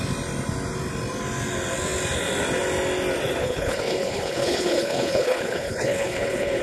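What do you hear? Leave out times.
A road vehicle passing close by.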